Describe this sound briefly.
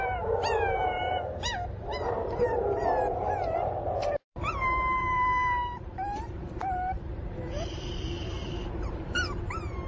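Pinscher puppy crying: many short, high-pitched whimpers and yelps that slide down in pitch, coming in quick runs one after another. The crying is taken by its owner as the puppy missing its mother.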